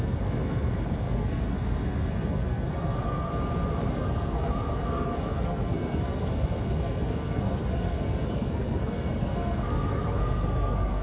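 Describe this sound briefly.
Steady engine and road noise inside a vehicle's cabin while driving at highway speed, a constant low rumble.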